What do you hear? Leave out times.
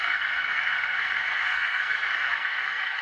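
Model train running along the layout's track.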